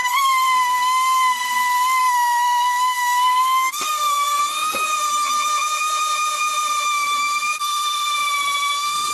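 Electric orbital sander running with a steady high whine as it sands the painted fibreglass skin of a surfboard. Its pitch steps up slightly about a third of half a second in and again about three and a half seconds in.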